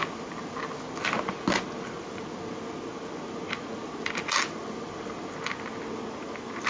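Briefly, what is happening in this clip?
Scattered light clicks and rustles of a strung bead necklace and its thread being handled while knots are tied.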